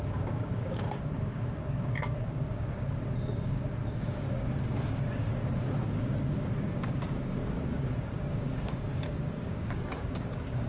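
Steel ladle, mesh strainer and small steel bowls clinking against a large steel stock pot in sharp, scattered knocks, the loudest near the start. Under them runs a steady low rumble.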